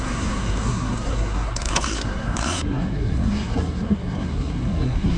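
Small boat's outboard motor running steadily at trolling speed, with wind on the microphone; a short hiss about one and a half seconds in.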